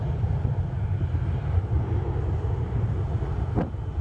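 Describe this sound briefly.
Embraer regional jet's turbofan engines running steadily at low power as it taxis.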